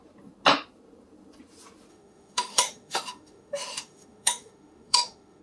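Metal cooking utensils clinking against cookware: one sharp clink about half a second in, then a run of about seven quick clinks and rattles with a brief ring.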